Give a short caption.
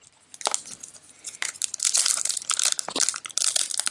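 Trading-card pack wrapper and cards being handled.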